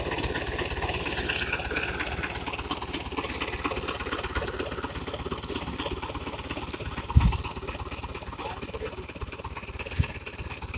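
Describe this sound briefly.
Mahindra 575 DI tractor's direct-injection diesel engine running faintly and steadily at low speed as the tractor creeps forward with a loaded trolley.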